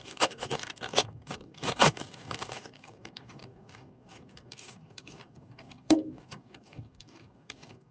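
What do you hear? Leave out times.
Sticky sheet being peeled and torn off a paper lint roller, crackling in several bursts.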